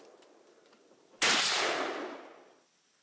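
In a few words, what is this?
rifle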